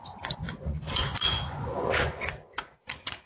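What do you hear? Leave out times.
Small steel wrenches clicking and clinking against nuts and change gears as M6 jam nuts are run down onto the gear studs and locked with two wrenches.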